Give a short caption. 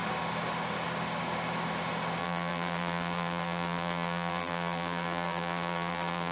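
Home-movie film projector running: a steady motor hum with the whir of the film transport.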